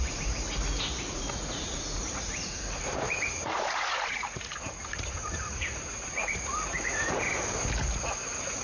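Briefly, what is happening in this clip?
Tropical forest ambience.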